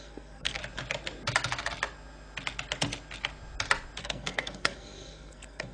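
Typing on a computer keyboard: several short runs of quick keystrokes with brief pauses between them, fairly quiet.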